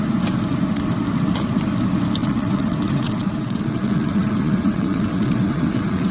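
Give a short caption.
Herring frying in oil in a non-stick pan, sizzling with scattered small pops and spits. Under it runs a steady low hum, which is the loudest part of the sound.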